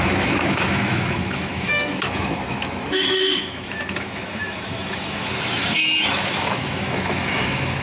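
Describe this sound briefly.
Road traffic: vehicles running past.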